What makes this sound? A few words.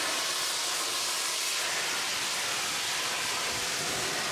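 steam locomotive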